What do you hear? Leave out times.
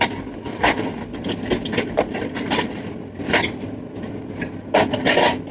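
Irregular soft clicks and rustles of hairstyling work: a comb drawn through and teasing the hair, and hairpins handled.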